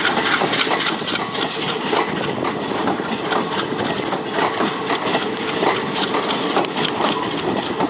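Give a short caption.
A WDM3D diesel-electric locomotive hauling an express train goes past with its engine running. Its long rake of passenger coaches follows, wheels clattering steadily over the rail joints.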